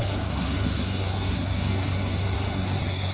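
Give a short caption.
Diesel engines of an LKT 81 forestry skidder and a Zetor tractor running steadily while the skidder tows the tractor.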